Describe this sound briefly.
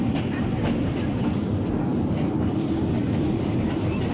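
Narrow-gauge park railway train running, heard from an open carriage: a steady low rumble of wheels on rail.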